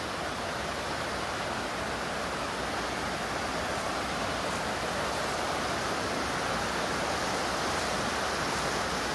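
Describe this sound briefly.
River rapids.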